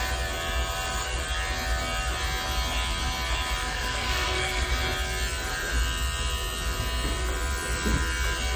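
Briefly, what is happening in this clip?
Electric dog clipper running steadily as it is worked through a terrier's coat.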